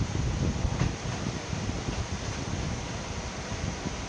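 Pedestal electric fan running: a steady rush of air, with a faint click about a second in.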